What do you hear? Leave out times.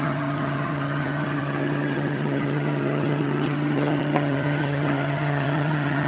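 A steady machine hum with a low pitch and its overtones, like a shop fan or electric motor running.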